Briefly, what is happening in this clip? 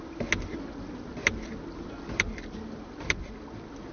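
Kitchen knife chopping potatoes on a wooden chopping board.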